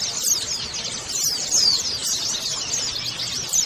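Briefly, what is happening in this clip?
A flock of white-eyes (pleci) twittering together: a dense, continuous chorus of many quick, high-pitched chirps overlapping, most sliding downward in pitch.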